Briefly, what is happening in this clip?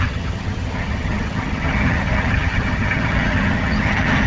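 Wind buffeting and rumble on an action camera riding a mountain bike down dirt singletrack, with tyre noise on the dirt and the bike rattling over bumps, including a few short knocks.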